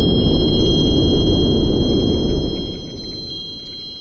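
Intro sting: high, tinkling chime tones that strike one after another and ring on, over a low rushing whoosh that fades away over the first three seconds.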